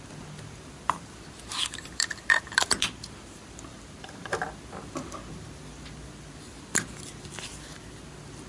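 Small plastic clicks and taps from handling lipstick tubes and their caps, a quick cluster about one and a half to two and a half seconds in and one sharp click about six and a half seconds in.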